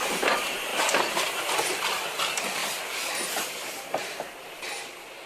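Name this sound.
train wheels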